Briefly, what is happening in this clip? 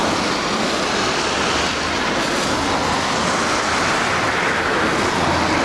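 Steady hiss of cars passing on a wet road, tyre spray swelling and fading as each goes by, with rain falling.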